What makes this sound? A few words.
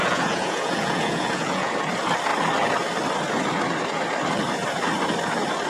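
gas torch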